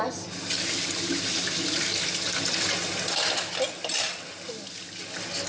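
Kitchen tap running into a sink for about four seconds, with two louder splashes near the end before the water stops.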